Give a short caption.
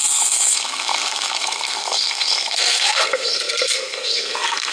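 Wood fire crackling in a small folding camp stove, with many sharp irregular pops and clicks over a steady hiss, and occasional metal clinks from a cooking pot and its lid.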